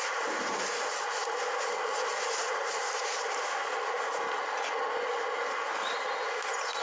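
Steady background hiss, with a few faint clicks about five, six and a half and seven seconds in.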